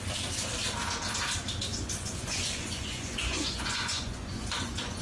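Water running from a tap and splashing in irregular surges as a reusable My K-Cup filter is rinsed of used tea.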